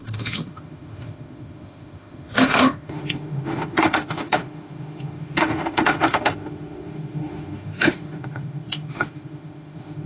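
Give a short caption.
Kitchen handling while mixing a sauce: scattered clicks and knocks of a mug, bottles and a metal spoon against a melamine bowl and the counter.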